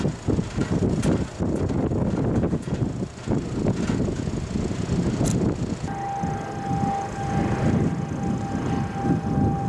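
Wind gusting against the microphone throughout. About halfway through, a steady siren tone joins in and holds to the end, the kind of outdoor warning siren sounded for a tornado.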